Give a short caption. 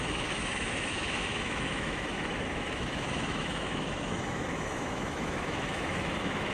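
Steady jet roar from a Boeing 747-400 freighter's four turbofan engines at takeoff power as the aircraft climbs away.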